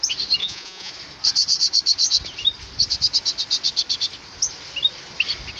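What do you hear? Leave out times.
Goldfinch × canary hybrid (bandouk) singing in a cage.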